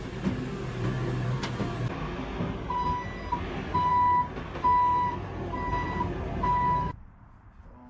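Bobcat compact track loader's diesel engine running with its reversing alarm beeping repeatedly. The beeps pause for about three seconds near the start, then resume, and the engine and beeping cut off suddenly near the end.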